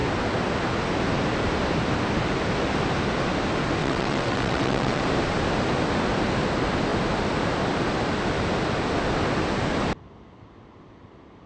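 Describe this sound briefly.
Steady rushing noise of heavy breaking surf.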